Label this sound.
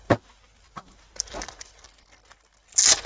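card pack wrapper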